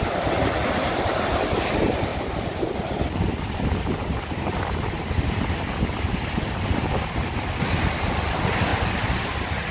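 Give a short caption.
Ocean surf washing onto a sandy beach, with wind buffeting the microphone in a rumbling, fluctuating rush.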